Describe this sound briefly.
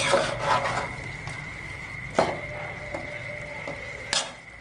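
Metal spatula scraping and knocking against an aluminium pot, irregular clanks as snails in their shells and vegetables are stir-fried, over a low sizzle.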